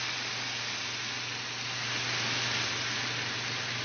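Red wine being poured into a hot skillet of browned vegetables, sizzling with a steady hiss as it deglazes the pan. A faint low hum runs underneath.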